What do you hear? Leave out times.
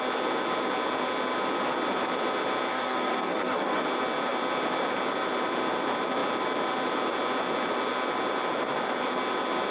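Steady multi-tone whine of an RC model plane's motor, heard from the camera mounted on the plane.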